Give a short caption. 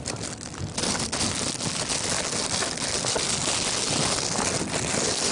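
Hands crinkling and tearing open a yellow mail package.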